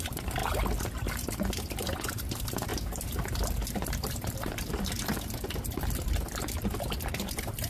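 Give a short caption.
Steady rain falling: a dense, even patter of many drops with louder single drips scattered through it.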